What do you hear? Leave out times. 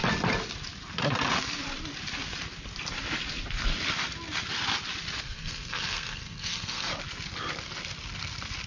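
Black pepper being crushed by hand.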